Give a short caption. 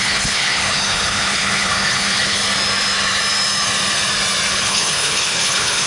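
Embraer ERJ-135 regional jet's turbofan engines: a low rumble as it flies past on landing approach.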